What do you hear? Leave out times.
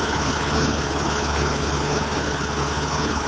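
Engine of a homemade farm truck running at a steady speed.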